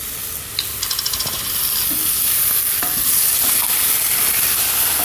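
Tomato-based curry sauce poured from a jar into a hot pan of pork and spinach, sizzling as it hits the pan while a wooden spoon stirs. A short run of light clicks about a second in, then the sizzle builds from about two seconds in and holds steady.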